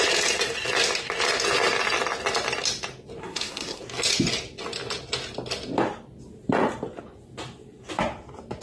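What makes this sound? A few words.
almonds pouring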